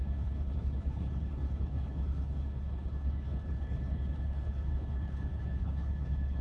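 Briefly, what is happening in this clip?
Helicopter in flight heard from inside the cabin: a loud, steady drone of rotor and engine, with a constant high whine running over it.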